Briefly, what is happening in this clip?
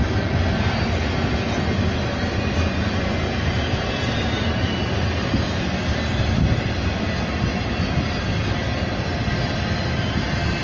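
Double-stack intermodal container train's cars rolling past at steady speed: a continuous rumble and rail wheel noise.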